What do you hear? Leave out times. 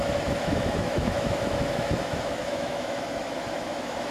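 1971 McGraw Edison Thomas Edison 6000 BTU window air conditioner running and cooling, its fan blowing air with a steady hum.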